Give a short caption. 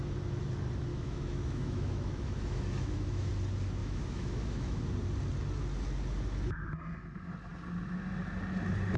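Sightseeing boat's engine running steadily, heard from on board under a rushing noise.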